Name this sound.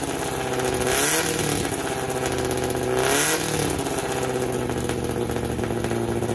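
car engine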